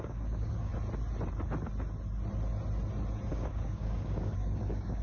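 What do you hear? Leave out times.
Motorboat running under way at speed, its engine and rushing wake under heavy wind buffeting on the microphone.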